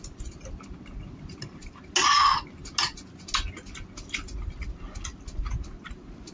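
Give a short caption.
Close-up eating sounds: a person chewing spoonfuls of rice porridge, with scattered small clicks and taps.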